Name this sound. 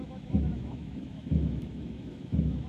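bass drum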